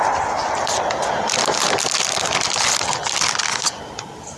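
Rustling and crinkling handling noise close to the microphone, densest from about one and a half to four seconds in, then fading.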